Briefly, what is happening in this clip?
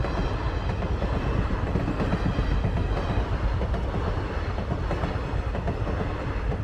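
An Indian Railways electric locomotive and its express passenger coaches pass fast over a level crossing.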